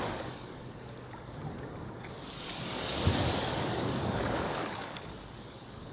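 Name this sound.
ocean waves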